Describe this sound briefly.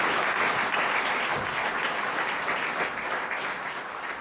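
Concert audience applauding, the clapping fading gradually away and ending just before the close.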